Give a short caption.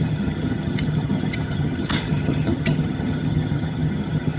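Glass canning jars and a metal jar lifter clinking as a jar is handled at a water-bath canner.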